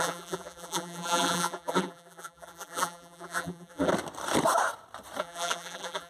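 Cardboard packaging being handled and opened on a wooden workbench: the box sliding out of its printed sleeve and the lid flipped open, a run of irregular scrapes, rubs and light knocks that stops shortly before the end.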